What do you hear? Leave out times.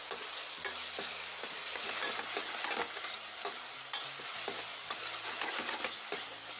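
Cubed capsicum and onion sizzling in a sauce-coated pan over a high flame while being stirred, with a steady hiss and sharp clicks of the utensil against the pan.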